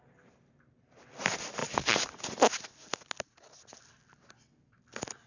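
Plastic candy wrapper crinkling as it is handled, in a dense burst of crackles for about two seconds starting around a second in, then a short rustle near the end.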